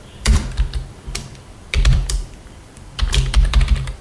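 Typing on a computer keyboard: a few separate keystrokes, then a quicker run of keys near the end.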